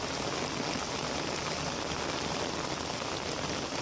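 Heavy rain falling steadily on a wet road and trees.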